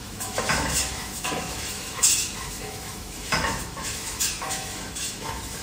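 Spoon knocking and scraping against a steel soup pot as the soup is stirred: a series of irregular clinks, several of them ringing briefly.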